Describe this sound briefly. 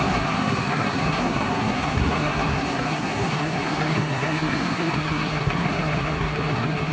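John Deere 7530 tractor's 6.8-litre six-cylinder diesel engine idling at a steady speed, a constant low drone.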